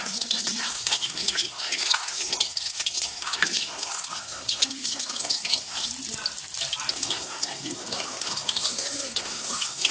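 Ngohiong rolls deep-frying in hot oil in a wok: a steady sizzle thick with fine crackling and popping, stirred now and then by a metal utensil.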